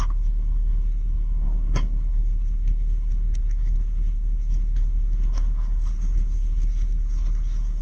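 Sculpting tool scraping and tapping on a small piece of modelling clay: a run of faint scratches and light ticks, a few a little sharper than the rest. A steady low hum sits under it throughout.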